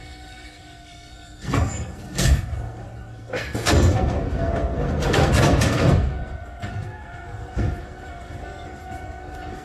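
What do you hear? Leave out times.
Hankyu 6000 series train standing at a station platform.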